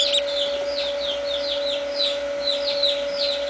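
Duckling peeping: rapid, repeated high peeps, each falling in pitch, several a second, over a steady hum.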